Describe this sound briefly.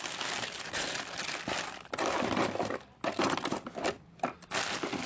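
Plastic bags and paper parts packets crinkling and rustling as hands rummage through a plastic parts case, in uneven surges.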